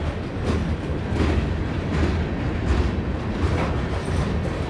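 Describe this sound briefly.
Norfolk Southern freight train's cars rolling past close by, a steady rumble of wheels on rail with repeated clickety-clack clicks as the wheels pass over the rail joints.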